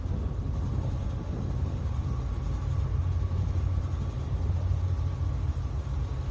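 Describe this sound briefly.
Tugboat diesel engines running steadily, a deep even rumble heard inside the wheelhouse, with a faint steady high whine over it.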